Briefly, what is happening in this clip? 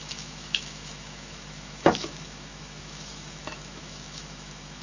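Close-miked chewing of a mouthful of rice and beef curry eaten by hand: scattered soft, wet mouth clicks and smacks.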